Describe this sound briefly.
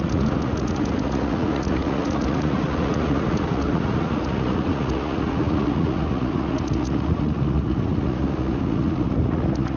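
Steady wind noise on the microphone and tyre rumble on concrete as a Carraro Big 827 mountain bike coasts downhill at speed, with scattered small rattles from the bike.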